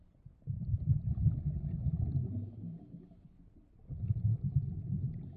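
Scuba diver's exhaled bubbles heard underwater at the camera: two low, bubbling bursts of about two seconds each, with a quieter breath in between.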